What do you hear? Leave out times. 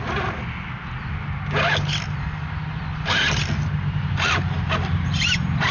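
Redcat Gen8 RC rock crawler's electric motor and geared drivetrain humming low and steady at crawl speed, with repeated short scrapes and knocks as its tyres and chassis grind over the rocks.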